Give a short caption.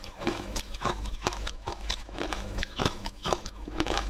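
Close-miked crunching of matcha-dusted ice chunks being bitten and chewed, a dense run of crisp cracks that keeps going without a break.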